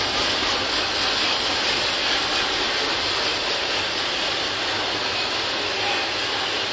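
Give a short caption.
Double-stack intermodal freight cars rolling past: the steady noise of steel wheels running on rail.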